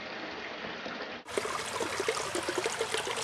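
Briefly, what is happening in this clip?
Running, trickling water in several spliced recordings that change abruptly a few times.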